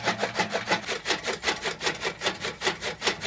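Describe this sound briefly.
Bull-driven chaff cutter (toka) chopping green fodder.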